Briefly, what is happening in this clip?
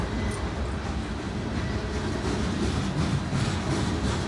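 CSX freight cars rolling past close by: a steady rumble of steel wheels on rail with repeated clicking and clacking.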